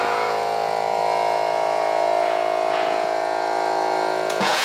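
A steady electric-sounding buzzing drone of several held tones, with a short burst of hiss about four and a half seconds in.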